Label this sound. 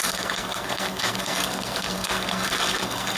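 chip bag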